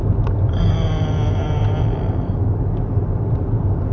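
Steady low rumble of a car's engine and tyres, heard from inside the cabin while the car is being driven.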